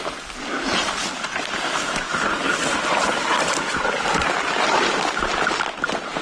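A hiker's footsteps and rustling while walking over forest ground, an irregular run of small crunches and scuffs.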